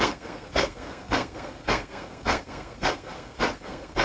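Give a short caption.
Kapalabhati breathing: a person forcing short, sharp exhalations out through the nose.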